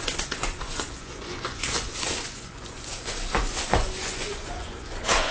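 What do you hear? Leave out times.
Plastic wrapping crinkling and tearing as a sealed box of trading cards is unwrapped, with a few sharper handling clicks.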